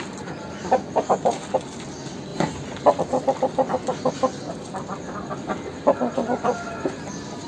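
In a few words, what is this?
rooster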